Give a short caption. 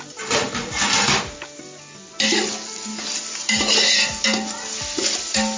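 Sliced onions sizzling in hot oil in a large aluminium pot while a perforated steel ladle stirs and scrapes through them in repeated strokes.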